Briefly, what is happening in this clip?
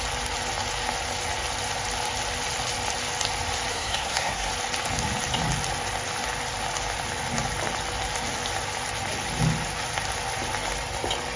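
Chicken strips frying in oil in a nonstick frying pan, with a spatula tapping and scraping the pan a few times early on. Later the chicken simmers in a thin liquid, a steady sizzling and bubbling.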